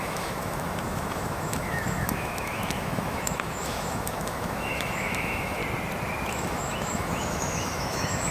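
Small wood fire burning in a dug Dakota fire pit, crackling with faint ticks and one sharp pop just under three and a half seconds in, while forest birds call in runs of short chirps, most often in the second half.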